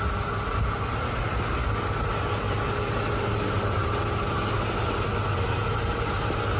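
1984 Mercedes-Benz 380 SL's 3.8-litre V8 idling steadily, engine and exhaust running smoothly.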